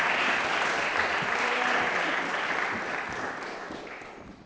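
Audience applause, fading away over the last couple of seconds.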